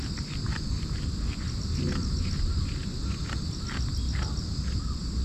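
Tokara goats chewing their cud, their teeth grinding in a steady run of soft clicks, several a second.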